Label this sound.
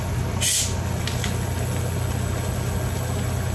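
soda bottle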